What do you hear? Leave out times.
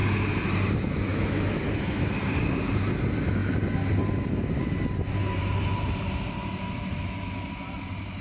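3000/3100 class diesel railcar pulling away from the platform.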